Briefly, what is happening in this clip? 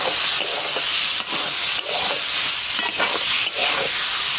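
Raw chopped chicken sizzling in hot mustard oil and fried spice paste in a metal kadai, stirred with a metal spatula that clicks and scrapes against the pan.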